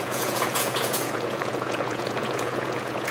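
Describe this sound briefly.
Thick curry simmering in an enamelled cast-iron pot on an induction burner, bubbling with scattered soft pops over a steady low hum.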